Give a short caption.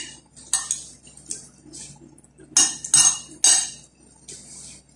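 A metal spoon clinking and scraping against plates and serving dishes as food is served, in scattered sharp clicks.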